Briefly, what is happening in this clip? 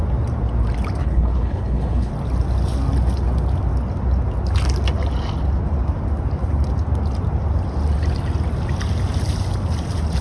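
Floodwater sloshing and gurgling as a wooden pole is jabbed into a clogged drain under leaf litter, with a few short splashes.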